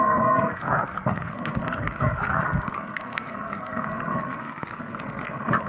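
Underwater sound picked up by a submerged camera while snorkeling: a dense crackle of small clicks over a muffled low rumble. A steady hum at the start fades out about half a second in.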